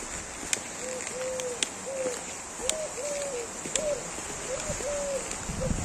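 A dove cooing in repeated three-note phrases, a short note, a longer one, then a short one, about every two seconds.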